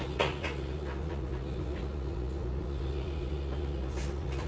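Steady low background hum, with a stack of chrome trading cards being leafed through by hand: one sharp click of a card about half a second in and a faint card scrape near the end.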